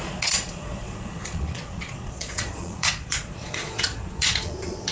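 A few faint, scattered metallic clicks and taps of steel hardware (eye bolt, washers, hex bolt and clamp) being handled, as the hex bolt is turned by hand.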